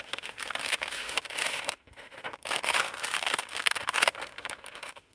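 Clear plastic packaging and a cardboard box being handled and opened, crinkling and crackling in two spells with a short pause about two seconds in. It dies away near the end.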